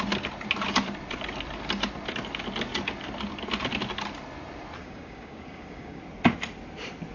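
Fast typing on a computer keyboard, a rapid run of keystrokes that stops about four seconds in, followed a couple of seconds later by a single louder click.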